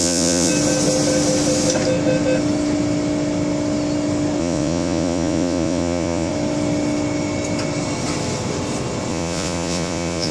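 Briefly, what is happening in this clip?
MTR M-Train electric subway car heard from inside.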